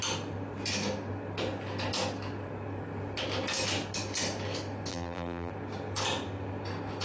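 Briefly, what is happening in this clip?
Steel spanners and bolts clinking and tapping irregularly against the flanged joint of a fire-pump gate valve as it is worked on, a few sharper clanks among lighter clicks, over a steady low hum.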